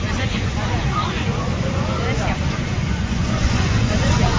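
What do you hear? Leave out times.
Vehicle engines running as procession trucks move slowly past, under the chatter of a roadside crowd.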